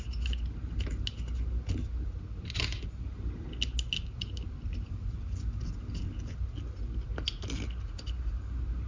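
Small screws being turned in by hand into the steel top plate of a lathe crotch center: light metallic clicks and scrapes of fingers and metal parts, with a few sharper ticks, over a low steady hum.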